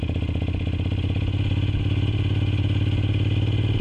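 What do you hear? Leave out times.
Honda NC750X's parallel-twin engine running as the motorcycle rides over sandy dirt.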